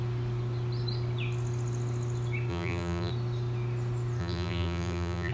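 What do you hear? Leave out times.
Birds chirping on and off over a steady low hum.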